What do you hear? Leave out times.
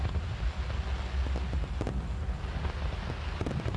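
Aerial fireworks display: continuous deep booms of shells bursting overhead.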